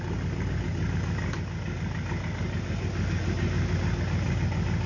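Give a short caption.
Carbureted Ford 427 big-block V8 running steadily.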